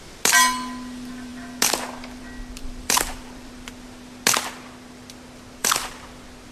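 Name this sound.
suppressed pistol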